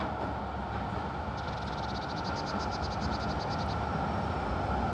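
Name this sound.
tram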